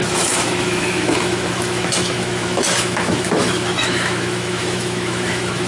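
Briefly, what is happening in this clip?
Scattered light clicks and small rattles of hands handling wires, plastic connectors and a metal speaker bracket on a disassembled LCD TV's sheet-metal chassis, over a steady low hum.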